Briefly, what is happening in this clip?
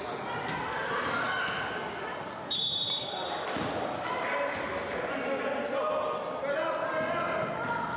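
A basketball being dribbled and bounced on a hardwood gym floor among many indistinct voices of players and spectators, echoing in a large hall.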